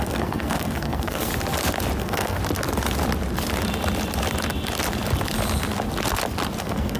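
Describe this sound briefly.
A plastic carrier bag with snack packets inside crinkling and rustling in a hand while walking, full of sharp crackles, with footsteps on pavement.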